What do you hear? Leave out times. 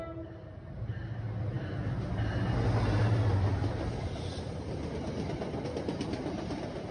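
NJ Transit diesel-hauled passenger train going by.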